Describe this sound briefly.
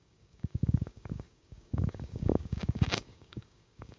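Irregular low rumbling bumps and knocks of a handheld phone being handled.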